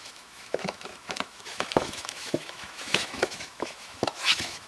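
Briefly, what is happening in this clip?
A kitten playing with a cardboard box.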